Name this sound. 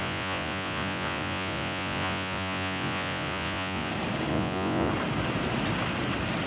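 rain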